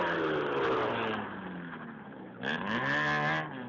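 Rally car engine: its note falls steadily for about two seconds as the car slows. About two and a half seconds in, a loud burst of revs rises and drops back.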